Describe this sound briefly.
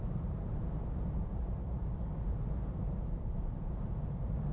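Scania P410 truck cruising at a steady speed, heard from inside the cab: a constant low engine drone mixed with road and tyre noise.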